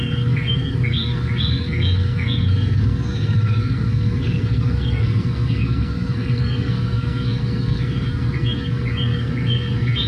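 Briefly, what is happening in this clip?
A songbird singing two phrases of short, quickly repeated notes, over a steady low rumble and a faint steady hum.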